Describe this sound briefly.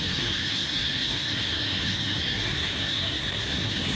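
Steady high-pitched drone of an insect chorus that never lets up.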